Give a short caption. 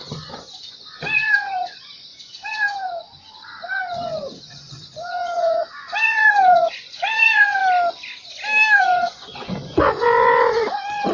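Kittens mewing over and over.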